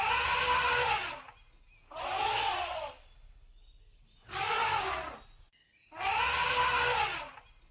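Elephant trumpeting: five loud calls about two seconds apart, each a second or so long, rising then falling in pitch.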